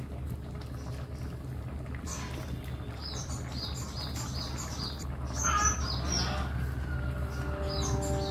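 Birds chirping in short, quickly repeated high notes from about two seconds in, over a steady low hum.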